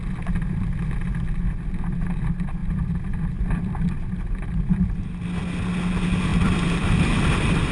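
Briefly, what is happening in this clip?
Vehicle engine running with wind rushing over a camera mounted on the outside of the moving vehicle.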